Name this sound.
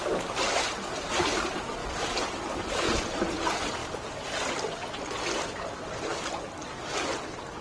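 footsteps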